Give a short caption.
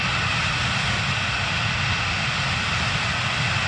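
Antonov An-124-100's four Progress D-18T turbofan engines running steadily: an even jet rush with a high whine, neither rising nor falling.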